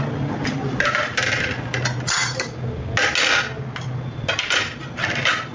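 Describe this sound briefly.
Dishes and cutlery clattering in several short bursts as plates, spoons and knives are handled and set down.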